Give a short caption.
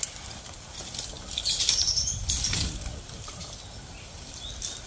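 Outdoor bush ambience: scattered rustling and clicks over a low rumble, with a few short bird chirps.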